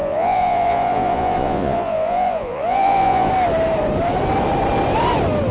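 Eachine Wizard X220S racing quadcopter's brushless motors and propellers whining in flight. The pitch dips and climbs again several times as the throttle changes, with the deepest dip about two and a half seconds in and a sharp climb near the end.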